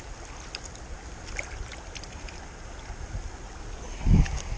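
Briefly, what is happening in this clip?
Shallow creek running over stones, with scattered small clicks and knocks from movement on the rocky bank.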